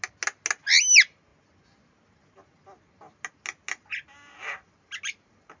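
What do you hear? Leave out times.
Javan myna calling: a quick run of harsh squawks and clicks mixed with loud whistled notes that sweep in pitch.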